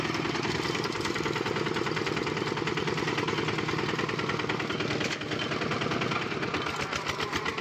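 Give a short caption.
Kubota RT-series single-cylinder diesel engine of a two-wheel tractor running while pulling its trailer, a loud, fast, even chugging of exhaust beats.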